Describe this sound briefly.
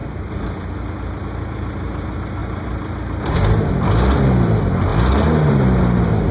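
John Deere 410D backhoe's diesel engine running under hydraulic load while the backhoe boom is worked, with a couple of sharp clunks.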